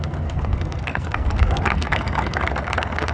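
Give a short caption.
A short call by one voice.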